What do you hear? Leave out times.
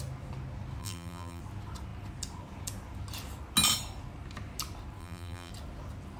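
Close-miked eating: crisp raw water chive stems being bitten and chewed, with scattered clicks and an occasional clink of a metal spoon against a ceramic bowl.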